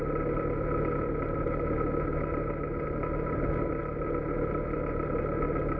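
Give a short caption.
Polaris Sportsman 570 ATV engine running at a steady pace as the quad rolls along a gravel road, with a constant drivetrain whine and no change in speed.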